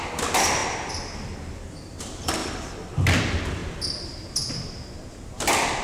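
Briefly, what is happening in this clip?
Squash rally.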